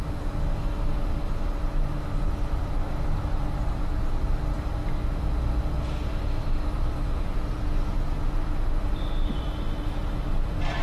place revisited, no visitiors or service today, but an air conditioner or a similar device is humming. room tone and ambience, seems the wind outside moves things inside, not sure
(SD702, MKH8020 AB60)
12 September, 14:25